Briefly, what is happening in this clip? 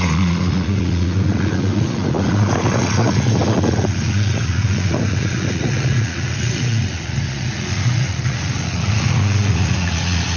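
Engines of several demolition derby cars running and revving over a steady low engine drone, with the pitch rising and falling.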